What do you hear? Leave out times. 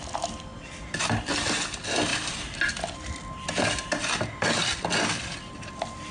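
Fingers scraping and scooping dry, sun-dried grated carrot shreds off a glass dish into a small jar: irregular rustling scrapes with an occasional light knock.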